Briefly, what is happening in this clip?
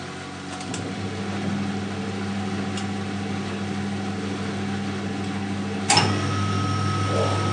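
Siemens Siwamat 960 front-loading washing machine in its intermediate spin: the drum spinning with a steady low motor hum.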